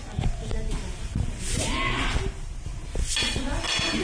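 Metal snake tongs clicking and knocking on a tiled floor as a baby Indian spectacled cobra is pinned and grabbed, with two long hisses, the first about one and a half seconds in and the second near the end.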